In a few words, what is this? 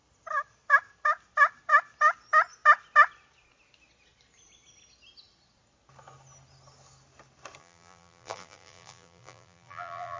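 turkey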